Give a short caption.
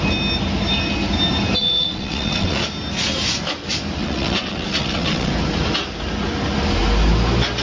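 Diesel engines of asphalt-paving machinery running, with a Bobcat S130 skid-steer loader revving up and down as it works.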